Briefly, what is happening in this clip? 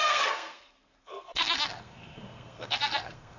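Goats bleating: a series of separate wavering bleats, some lower and some higher-pitched, across several spliced clips.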